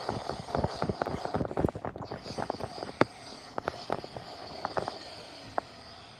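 A fabric cover being shaken and rustled, with plastic LEGO pieces knocking and clattering: the knocks come thick and fast for about two seconds, then grow sparser.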